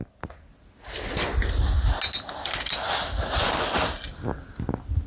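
Rustling handling noise for about three seconds, with two sharp clicks in the middle, between shots of an air rifle.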